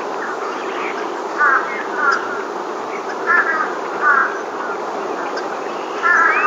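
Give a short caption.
Osprey calling.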